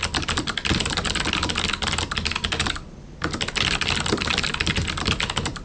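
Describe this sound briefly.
Typing on a Hexgears X-1 low-profile mechanical keyboard with clicky Kailh Choc White (PG1350) switches: bursts of fast clicking keystrokes with short pauses.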